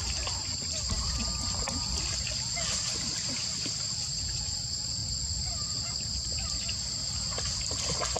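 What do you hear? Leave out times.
Steady high-pitched drone of insects, with a few faint clicks.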